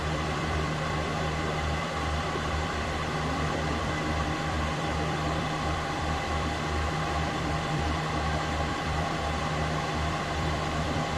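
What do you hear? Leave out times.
Reef aquarium equipment running: a steady machine hum and hiss, with a low, fluttering rumble underneath and a few constant tones.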